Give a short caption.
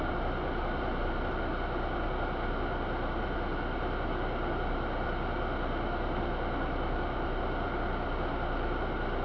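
Cummins ISX15 inline-six diesel engine running steadily at a constant speed, with no revving.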